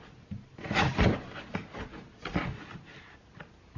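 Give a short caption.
Cardboard shipping box being handled and pulled open by hand: a string of short scrapes and rustles of the cardboard.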